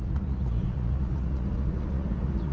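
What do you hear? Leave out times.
Steady low hum over a rumbling outdoor background, picked up by a camera sitting on the ground.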